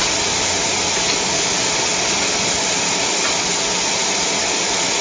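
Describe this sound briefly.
Steady, even hiss of room tone and recording noise, with no distinct events.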